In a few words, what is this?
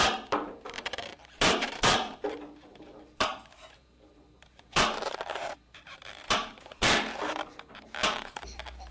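laughter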